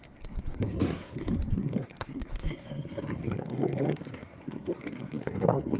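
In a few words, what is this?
kick scooter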